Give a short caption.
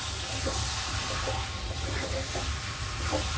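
Liver and gizzard pieces in masala sizzling in a pan on the gas stove while a spatula stirs them, a steady frying hiss with repeated soft scraping strokes.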